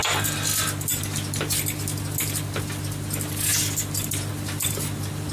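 Hand vegetable peeler scraping strips of skin off a piece of daikon radish in short, irregular strokes, after a brief clatter at the start. A steady low hum runs underneath.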